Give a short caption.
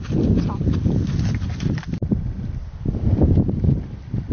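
Wind rumbling steadily on the microphone in an open field.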